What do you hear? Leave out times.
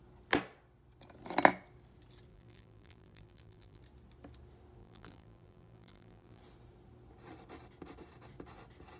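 Mechanical pencil writing on a notepad page, faint irregular scratching strokes.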